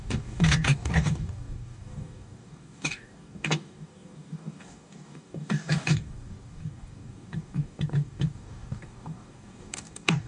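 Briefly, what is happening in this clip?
Pallet deck boards being pried off with a homemade no-weld steel pallet breaker: the wood cracks and the nails pull free. Sharp cracks and clanks come in clusters.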